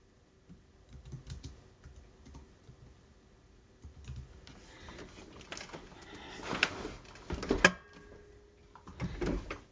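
Typing on a computer keyboard: scattered key clicks, then denser, louder clusters of keystrokes and knocks, with low thumps, in the second half.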